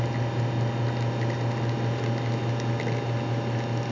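Espresso machine pump humming steadily while pulling a shot into two shot glasses. The sound cuts off suddenly near the end.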